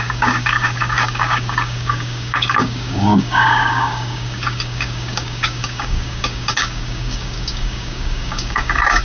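Small metal screws and a hex key clicking and clinking as M4 screws are fitted by hand into the printer's aluminium base, with a rummage through a tray of loose screws near the end. Underneath runs a steady low hum.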